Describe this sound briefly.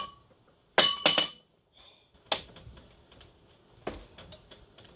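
Hand hacksaw cutting a workpiece clamped in a bench vise, in bouts of back-and-forth strokes, with clinks and knocks of tubing being handled in between.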